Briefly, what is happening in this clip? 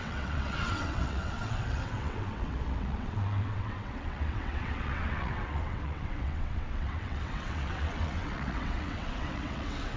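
City street traffic: cars passing by over a steady low rumble.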